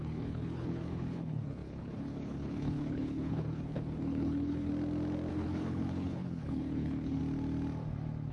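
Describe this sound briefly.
Royal Enfield Scram 411's 411 cc single-cylinder engine and exhaust accelerating under way.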